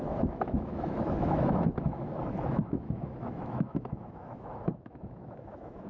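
Alpine slide sled running fast down its trough-shaped track: a steady rolling rumble with sharp knocks about once a second, and wind on the microphone. The rumble eases after about three seconds.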